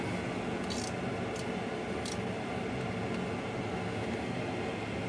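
Boeing 737NG full flight simulator's cockpit sound: steady engine and airflow noise of the aircraft in flight, with a few faint steady tones in it. A few brief soft hisses come in the first two and a half seconds.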